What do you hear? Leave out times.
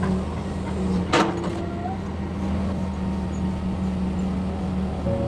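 Hitachi hydraulic excavator's diesel engine running steadily while digging.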